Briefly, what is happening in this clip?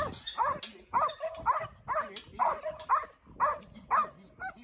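Black-and-tan yard dog barking at penned sheep.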